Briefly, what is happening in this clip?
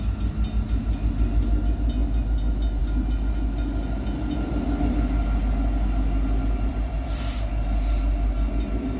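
Freight train moving through a rail yard.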